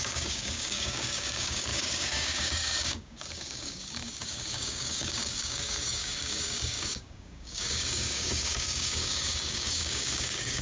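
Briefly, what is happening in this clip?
Small tracked robot driving on its plastic chain-link tracks, geared micro servos whirring and the track links clattering over the sprockets.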